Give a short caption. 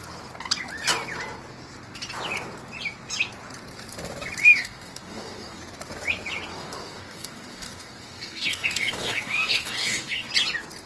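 A flock of budgerigars chirping and chattering, with wings flapping as birds flutter in and out. The chatter comes in several busy stretches between quieter moments.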